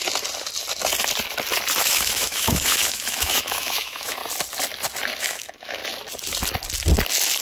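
A thin plastic poly mailer crinkling and rustling as it is handled and pulled open by hand, with two dull thumps, about two and a half seconds in and near the end.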